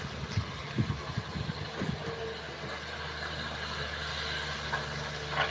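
Kobelco hydraulic excavator's diesel engine running steadily as the machine digs and swings, with several short knocks heard over it.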